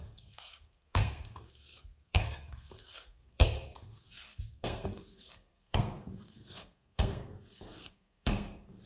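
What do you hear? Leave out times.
Bread dough being kneaded by hand in a glass bowl on a steel worktop.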